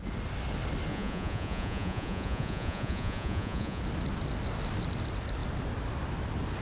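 Steady road and wind noise of a moving vehicle: a deep rumble under a hiss. A faint, high, pulsing tone comes and goes through the middle.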